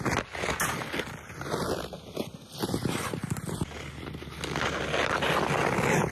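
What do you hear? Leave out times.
Ice skate blades carving and scraping across rough outdoor ice in swelling strokes, with a few sharp clacks of a hockey stick striking a puck.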